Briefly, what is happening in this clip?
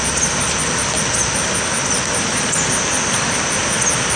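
Insects calling steadily: a constant high buzz with a rapid pulsing trill above it, over a low outdoor background hum.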